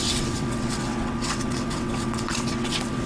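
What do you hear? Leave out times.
Paper sticker sheets and planner pages being handled.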